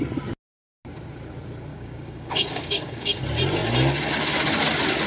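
Kubota DC-105X combine harvester's diesel engine running as the machine drives on its tracks, revving up with a rising pitch about three and a half seconds in and getting louder. The audio cuts out completely for about half a second about half a second in.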